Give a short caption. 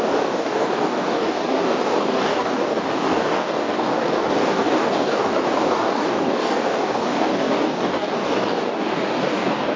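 Steady loud rush of wind and water noise from a powerboat under way, heard through a camera mounted on its bow deck, with no distinct engine note standing out.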